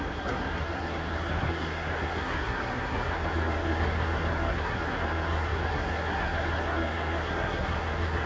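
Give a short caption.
Diesel railcar engine idling while stopped at the station, a steady low hum.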